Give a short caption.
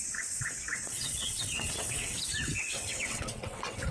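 Outdoor ambience.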